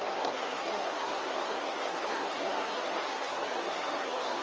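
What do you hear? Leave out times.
Steady rush of a river flowing over a stony bed, an even noise that does not change.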